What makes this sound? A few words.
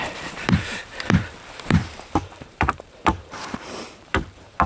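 wood cutting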